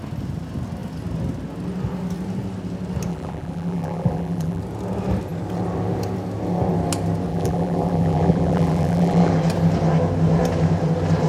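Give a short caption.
A motor engine humming steadily, growing louder, with faint scattered clicks over it.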